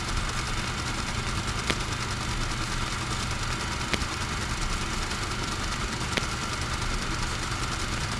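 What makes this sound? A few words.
mechanical drone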